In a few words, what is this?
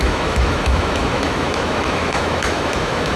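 body movement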